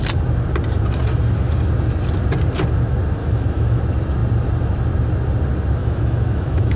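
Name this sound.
car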